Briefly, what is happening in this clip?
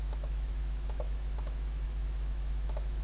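Computer mouse clicking: about a dozen faint, irregularly spaced clicks over a steady low electrical hum.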